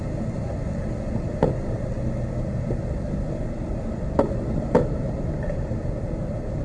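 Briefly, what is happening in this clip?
Aerial fireworks shells bursting, heard from a distance as about ten sharp bangs at irregular intervals over a steady low rumble.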